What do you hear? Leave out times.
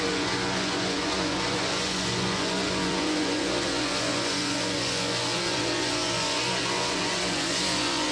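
Ford pickup's engine held at high, nearly constant revs under full load while pulling a truck-pull sled through dirt.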